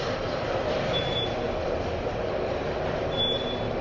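Elevator car running, a steady rumble and hum, with two short high beeps, one about a second in and one near the end.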